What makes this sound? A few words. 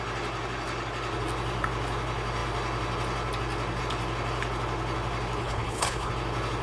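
hum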